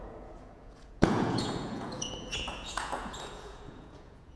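A short table tennis rally: a sharp knock about a second in, the loudest sound, then the ball clicking off bats and table about five times in two seconds, each hit with a brief high ping.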